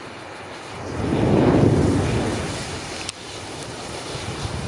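A mass of safety matches flaring up at once: a rushing whoosh of fire that swells to its loudest about one and a half seconds in and then stays strong, with a single sharp crack a little later.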